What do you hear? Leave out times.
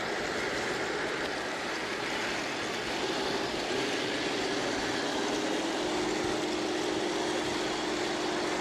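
Heng Long 1/16 scale Challenger 2 RC tank driving over rough ground, its drive motors, gearboxes and plastic tracks running steadily.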